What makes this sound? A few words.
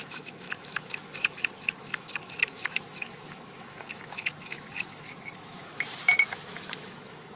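metal tool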